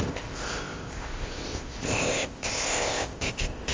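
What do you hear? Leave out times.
A marker scratching along the edges of plywood pieces as their outlines are traced.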